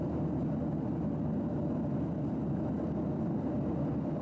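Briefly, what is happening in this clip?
Steady low drone inside the cabin of a Boeing 737-800 at cruise, the rush of airflow and its CFM56-7B turbofan engines, with a faint steady hum.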